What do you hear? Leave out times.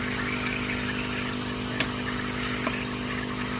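Aquarium filters running: water pouring and trickling from the outflow over a steady pump hum.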